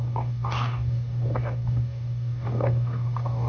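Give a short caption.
A person drinking iced water from a glass mason jar close to the microphone: repeated gulps and swallows with small scattered clicks, over a steady low hum.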